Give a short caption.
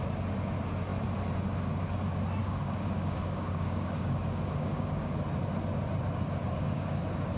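Marksan K-BOS MS-1200 combine harvester running steadily as it works through the standing crop: a constant engine hum under an even mechanical din.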